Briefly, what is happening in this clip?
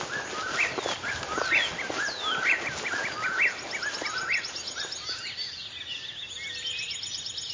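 Wild turkey toms gobbling amid songbirds calling.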